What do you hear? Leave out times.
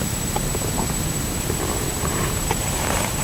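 Cats shifting close to the microphone.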